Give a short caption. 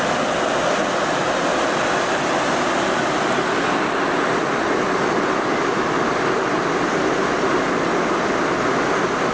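Steady rushing noise of a car ferry under way, heard from its open top deck, even and unbroken throughout.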